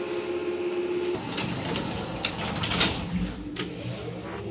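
Passenger lift (elevator): a steady hum is broken about a second in by a few seconds of clattering and sharp clicks as the lift doors work. Near the end the hum returns with a deeper drone beneath it.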